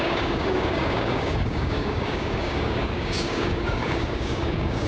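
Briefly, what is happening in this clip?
Train rolling past.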